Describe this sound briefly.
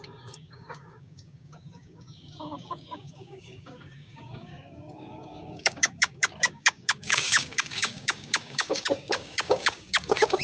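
Aseel chickens clucking, with scattered knocks and handling noises.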